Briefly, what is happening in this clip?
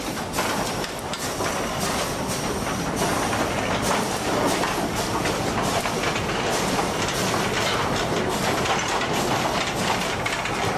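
Narrow-gauge sugar-mill steam locomotive moving with a rake of empty cane wagons: a dense jumble of clanking wheels and couplings on the rails, with hissing steam.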